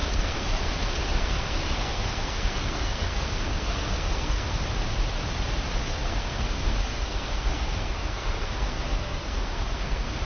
Tempelhofer Feld, Berlin, Deutschland - mid autumn, light wind
place revisited, end of October. Crows start to gather in the hundreds (can't be heard in this recording...)
(Sony PCM D50, DPA4060)
Berlin, Germany, 27 October 2018